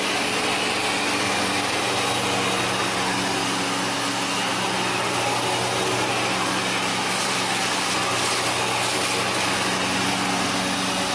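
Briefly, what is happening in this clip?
Kenmore upright vacuum cleaner running on carpet: a steady motor hum under the hiss of suction.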